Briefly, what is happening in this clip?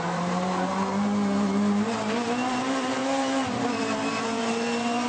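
Honda race car engine heard from inside the cockpit, running hard through a lap. Its note climbs and falls slowly as it accelerates and slows for corners, with a few sudden dips at gear changes.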